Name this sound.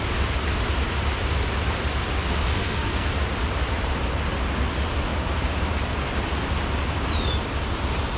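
outdoor ambience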